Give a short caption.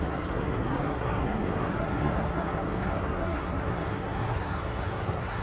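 Jet engines of a Boeing 747-400 landing.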